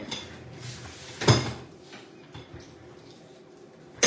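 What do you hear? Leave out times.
Pastel sticks clattering in their box as they are rummaged through.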